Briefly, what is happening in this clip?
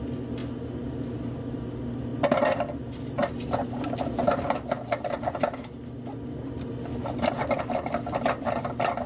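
Brussels sprouts dropped by hand into a plastic food-processor bowl, knocking and rattling in several bursts of handling, with the rustle of their mesh bag, over a steady low hum.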